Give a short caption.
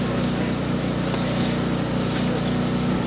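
A motor running with a steady low hum that doesn't change.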